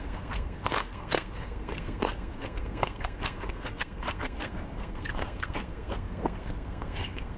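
Close-miked eating: chewing and biting into a glazed, grilled skewered food, heard as a rapid irregular run of wet mouth clicks and smacks, with a steady low hum underneath.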